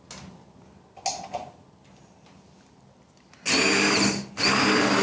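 A couple of light knocks, then about three and a half seconds in a hand-held stick blender switches on and runs with a steady motor whine, blending eggs, sugar, milk and oil. It cuts out for a moment once and starts again.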